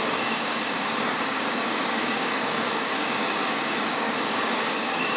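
Hoover MAXExtract Dual V carpet extractor's suction motor running steadily with a high whine, its hose hand tool drawing water out of a wet spot in the carpet.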